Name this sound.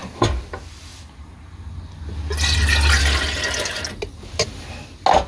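pouring water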